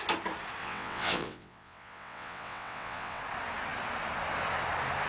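Pickup tailgate latch clicking as the handle is pulled, then the steel tailgate dropping open with a clunk about one and a half seconds in, followed by steady background hiss.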